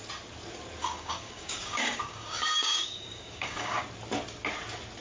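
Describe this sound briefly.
Spatula stirring and scraping a vegetable curry in a metal kadai.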